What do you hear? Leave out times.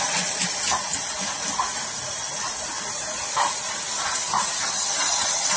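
Toy model train running on a plastic track loop.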